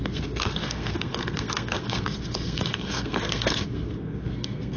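Wax-paper wrapper of a 1985 Fleer baseball card pack crinkling and tearing as it is pried open, its wax seal stuck hard ("cemented shut"). Quick crackles and snaps of the paper stop about four seconds in.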